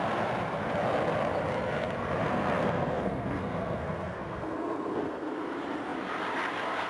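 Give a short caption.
Jet engine noise from F-16 fighter jets flying low, loud and continuous.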